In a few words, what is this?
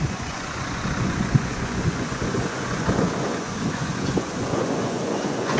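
wind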